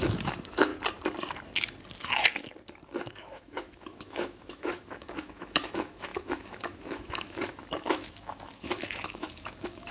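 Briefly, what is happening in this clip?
Close-miked chewing and crunching of food: mouthfuls of fried omelette, rice, chili sambal and raw vegetables, with many short crisp bites.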